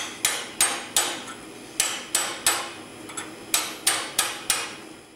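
Hand hammer striking the head of a slitting chisel held down in the split of a hot steel bar clamped in a vise, driving it in to cut away the rag left by the split. Sharp metallic blows with a short ring, about three a second, in three runs of four with brief pauses between.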